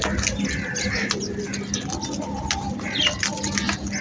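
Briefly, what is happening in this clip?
A flock of house crows feeding on grain scattered on concrete: scattered short calls over many sharp taps of beaks pecking at the hard ground.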